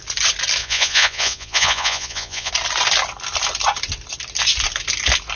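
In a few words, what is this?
foil wrapper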